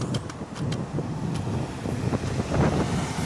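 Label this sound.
truck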